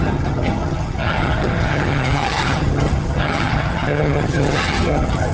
Puškinova ulica, Maribor, Slovenia - corners for one minute
one minute for this corner - puškinova ulica 3